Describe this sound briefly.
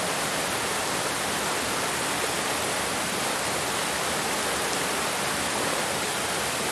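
Waterfall: a steady, even rush of falling water that holds the same level throughout.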